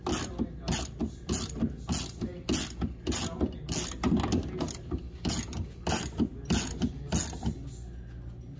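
Hand ratchet with a socket clicking as it turns the hinge bolt through a refrigerator door's plastic closing cam, in a steady rhythm of about two strokes a second that stops about 7 seconds in.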